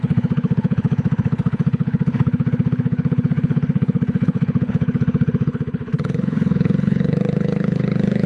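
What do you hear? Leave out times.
Predator 212 cc single-cylinder four-stroke pull-start engine on a mini monster truck go-kart, running loud and steady just after being started.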